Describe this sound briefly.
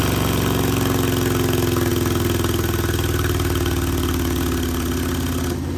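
2023 Harley-Davidson CVO Road Glide's Milwaukee-Eight 121 V-twin running hard on a chassis dyno through a short stainless Sawicki Speed exhaust.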